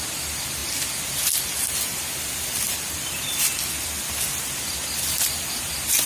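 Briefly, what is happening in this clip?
Footsteps crunching through dry leaf litter and brushing through low undergrowth, heard as irregular short crackles and rustles.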